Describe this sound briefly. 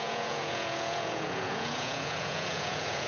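Several demolition derby cars' engines running and revving together, their pitch rising and falling over and over.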